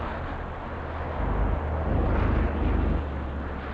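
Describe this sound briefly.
Road traffic on a wet highway.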